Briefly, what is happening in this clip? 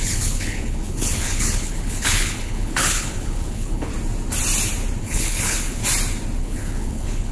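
A knife being sharpened.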